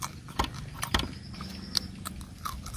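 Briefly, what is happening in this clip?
A person biting and chewing cooked crab, the shell cracking in irregular sharp crunches.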